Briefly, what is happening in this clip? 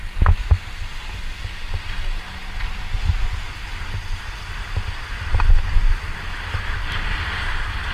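Low rumble of a vehicle driving along a town street, heard from inside the vehicle, with a few sharp knocks as it goes over bumps.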